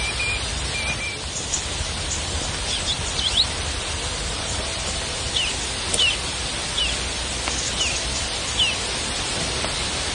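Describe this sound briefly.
Summer woodland ambience: a steady high hiss with short bird chirps scattered through it and a low wind rumble on the microphone.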